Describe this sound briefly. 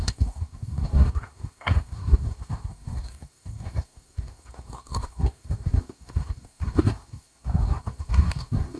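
Close-up chewing and crunching of Oreo cookies and snacks, with irregular sharp crunches and wet mouth sounds.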